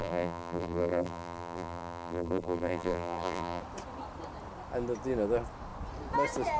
Efford Walk Two: Talking about the memorial - Talking about the memorial
Plymouth, UK, 24 September 2010, ~17:00